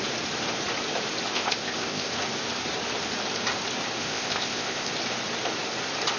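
Steady rain of a severe thunderstorm, with scattered sharp ticks of single drops.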